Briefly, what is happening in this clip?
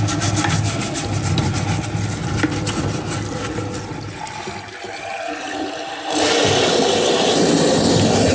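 Kitchen tap water running over the plastic cyclone and mesh shroud of a Dyson DC24 dust collector.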